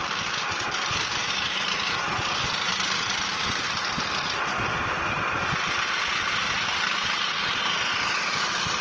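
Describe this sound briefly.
Scroll saw running, its fine reciprocating blade cutting fretwork through a carved wooden plaque.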